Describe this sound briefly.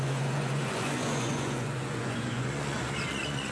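Hose-fed gas torch burning with a steady roar as its flame is played over a copper radiator core to heat it and show up the leak.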